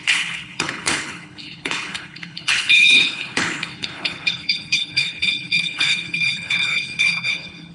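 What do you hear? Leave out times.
Battery-powered magnetic door/window alarm units (KS-SF03R) giving short single high beeps now and then as they respond to a key-fob remote.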